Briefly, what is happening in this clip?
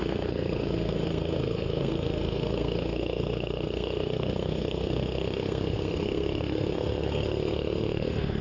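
Go-kart engine at high revs, heard close up from the kart itself.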